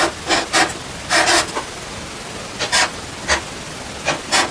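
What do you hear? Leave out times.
Chisel-tip marker stroking across paper as letters are written.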